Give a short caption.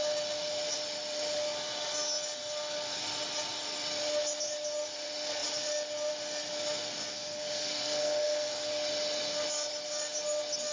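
CNC router spindle carving a relief pattern into a wooden door panel. A steady whine from the spindle runs over the hiss of the bit cutting the wood.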